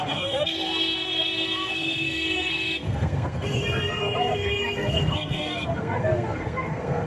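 Vehicle horns in long held blasts over crowd chatter and street traffic: one brief blast at the start, a long blast of more than two seconds about half a second in, and another lasting nearly two seconds about three and a half seconds in.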